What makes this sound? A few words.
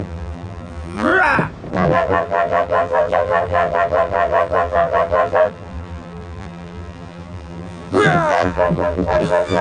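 dog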